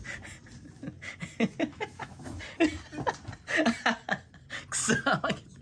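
A person laughing in short, breathy chuckles, with louder bursts in the second half.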